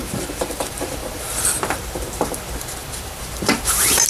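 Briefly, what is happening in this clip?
Paracord being handled and pulled tight while tying a cobra weave, with soft rubbing and rustling.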